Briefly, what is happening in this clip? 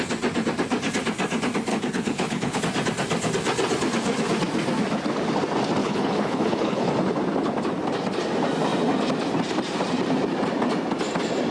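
Steam-hauled passenger train behind GNR(I) 4-4-0 locomotive No. 171 passing close by: a loud, steady rush of the engine working and the carriages rolling past.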